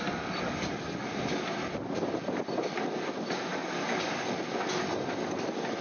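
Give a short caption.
GWR Modified Hall 4-6-0 steam locomotive 7903 Foremark Hall and its coaches rolling slowly into a station.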